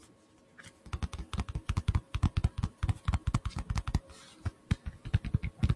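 Fingers tapping rapidly on a wallet held right against the microphone, about eight sharp taps a second. The taps begin about half a second in, break off for a moment with a single tap, then pick up again near the end.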